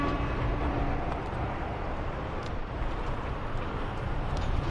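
Highway traffic noise with a steady low rumble. A vehicle horn held on one note cuts off about a second in.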